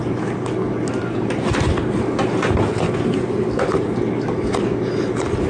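Fingers poking and pressing into thick slime, giving faint scattered clicks and small pops, with a louder one about one and a half seconds in.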